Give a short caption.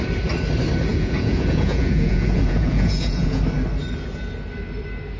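Loaded coal train of hopper cars rolling past close by, the wheels rumbling and clattering on the rails.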